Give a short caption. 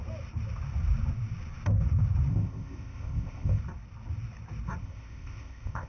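Wind buffeting the microphone of a canoe-mounted camera as an outrigger canoe is paddled along, a gusting low rumble with water swishing beneath.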